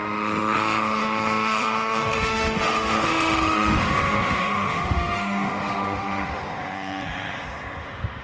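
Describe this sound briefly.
Fokker aircraft's engine and propeller droning overhead during aerobatics, its pitch slowly rising and falling with the manoeuvres.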